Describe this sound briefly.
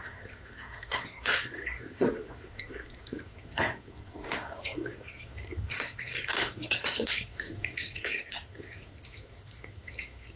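Cats crunching dry kibble off a paved floor: scattered irregular clicks and crackles.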